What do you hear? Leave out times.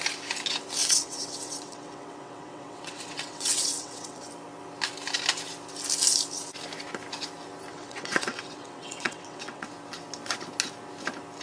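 Utensils clinking and scraping against a rice cooker's inner pot as food is stirred and scooped: many short, irregular clicks, with a steady hum underneath.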